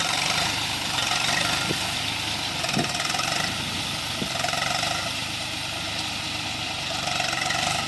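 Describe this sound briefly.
Diesel tractor engine running steadily while towing a DHARANEE round baler through loose straw, with the baler's pickup and drive clattering.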